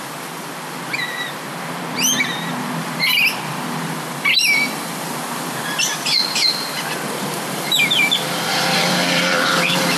Rainbow Lorikeets, North Fremantle WA, Australia - Rainbow Lorikeets and Other Birds - typical suburban soundscape for the area.
Captured this on lunch break. These sounds are very familiar to locals.
The local population of rainbow lorikeets came from a local university that had a selection in captivity, but they escaped. That small nucleus of birds bred and bred and now they are very common, and a huge pest to orchards and farms. They are, however, objectively stunning.
This tree had several species of birds in it, but I couldn't keep my eyes off a pair of rainbow lorikeets, sitting atop the tree.
Recorded with a Zoom h2n, with a zoom wind jammer fitted. I stuck it on a selfie stick and held it up to get closer to the birds. ATH-MX40 headphones. XY Mode (I'm experimenting with XY mode, rather than MS at the moment)